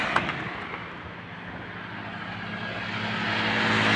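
Road traffic passing close by, tyre and engine noise, with a brief click about half a second in. A vehicle's engine hum then grows steadily louder toward the end as it approaches.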